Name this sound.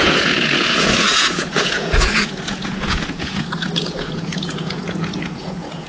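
dog chewing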